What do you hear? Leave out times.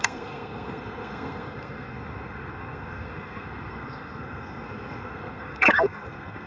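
Steady outdoor background noise.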